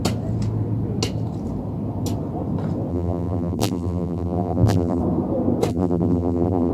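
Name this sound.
gardening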